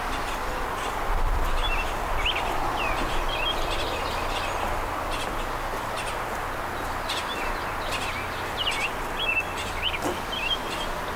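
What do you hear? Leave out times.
Small birds chirping repeatedly, short high calls scattered throughout, over a steady outdoor background and a low hum.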